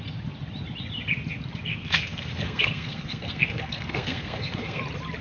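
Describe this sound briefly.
Birds chirping over a low steady rumble.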